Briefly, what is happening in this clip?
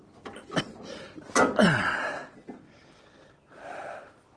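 A man's heavy breathing after exertion.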